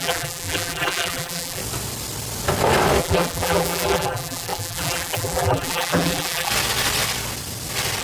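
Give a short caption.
Metal tongs clicking and crisp fries rustling as they are lifted from a deep-fryer basket and dropped onto a paper-towel-lined tray.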